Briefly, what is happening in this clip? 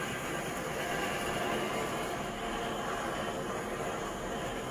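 Handheld gas blowtorch burning with a steady rushing hiss as it singes the hair off a buffalo foot.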